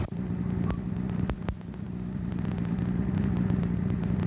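Engine running steadily with a low, even hum, and a few faint clicks.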